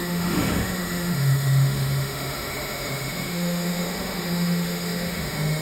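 Dugard Eagle 850 vertical machining center running: a steady mechanical hum that steps down in pitch about a second in, then back up and down a few more times.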